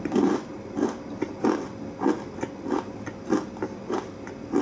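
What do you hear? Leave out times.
A hard, crunchy space-food takoyaki ball bitten with one loud crunch.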